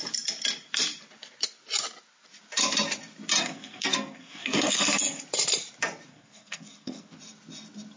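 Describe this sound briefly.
Metal wrench and gas pipe fittings clicking, clinking and scraping as a fitting is worked onto corrugated stainless steel gas tubing.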